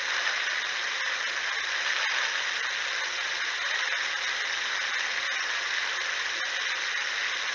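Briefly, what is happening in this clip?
Steady hiss of an unattended voice recorder's amplified recording, an even noise with no distinct events apart from one brief tick late on.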